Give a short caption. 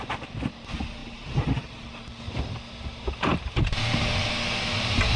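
Plastic bottles knocking against a chrome wire pull-out cabinet organizer as they are set into it: a string of light, irregular clunks and rattles.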